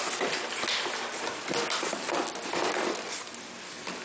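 Hands rummaging in a white plastic carrying case and handling its contents: irregular light knocks and clicks with some rustling, dying down near the end.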